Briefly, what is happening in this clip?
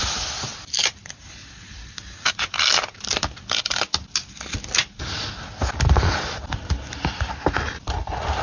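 Paper and sticker handling on a dot-grid notebook: pages flipped, stickers peeled from their backing and laid down with metal tweezers, in irregular rustles, scrapes and sharp taps.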